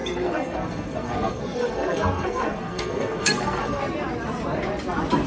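Background chatter of many diners talking at once in a busy restaurant, with a single sharp click about three seconds in.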